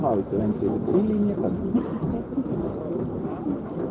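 Hoofbeats of a pair of horses trotting and pulling a carriage, with people talking over them.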